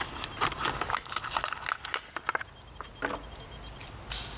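Stiff plastic blister pack of a Hot Wheels car crackling and snapping as the car is pried out of it by hand: a quick run of sharp clicks over the first two seconds or so, then only a few faint ticks.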